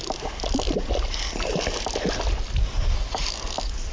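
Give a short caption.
Handling noise on a GoPro camera: clothing rubbing and bumping against it, with scattered short clicks and knocks over a low rumble.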